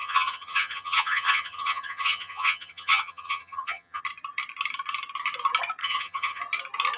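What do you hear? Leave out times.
A spoon stirring whey protein powder into half a glass of water, clinking rapidly and continuously against the inside of the drinking glass.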